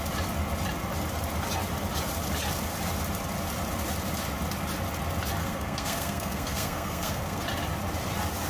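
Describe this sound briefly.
Wooden spatula stir-frying rice in a stainless steel wok: steady scraping and sizzling with scattered clicks and knocks of the spatula on the metal.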